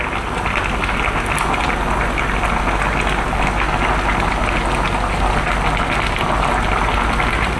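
Mud crabs bubbling and sizzling in butter-garlic sauce in a wok, a steady dense crackle of small pops.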